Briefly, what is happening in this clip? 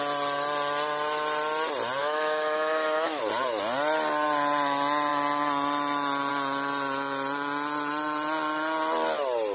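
Two-stroke chainsaw cutting through a coconut palm trunk, its engine speed rising and sagging as the chain bites into the wood.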